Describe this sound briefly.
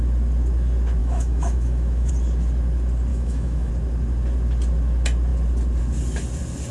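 Interior running noise of a Tokaido Shinkansen car as the train rolls slowly alongside a station platform and draws to a stop: a steady low rumble with scattered small clicks and knocks.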